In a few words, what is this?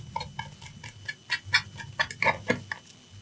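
screwdriver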